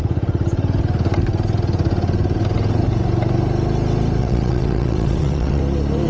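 Motorcycle engine running steadily at low speed as the bike rides along a rough gravel mountain track.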